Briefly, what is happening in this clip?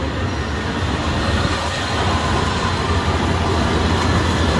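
A 1997 Ford F-250's 7.5-liter V8 idling, with a metallic scraping and rattling from the AC compressor clutch, whose face has collapsed and is jarring around.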